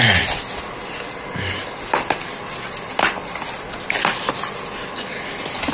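Baseball caps being handled and moved about on a tiled floor: quiet rustling with a few sharp clicks about one and a half, two and a half and three and a half seconds in.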